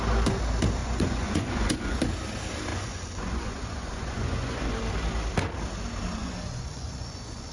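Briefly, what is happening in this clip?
Bread dough being handled on a stainless-steel worktable.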